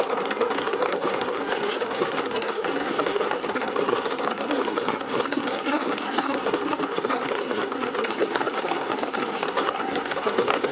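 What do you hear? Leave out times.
Vitamix blender motor running steadily below its high setting, crushing ice cubes in lemonade, with a constant whine and dense rattling of ice inside the jar.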